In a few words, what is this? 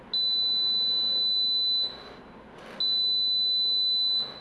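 buzzer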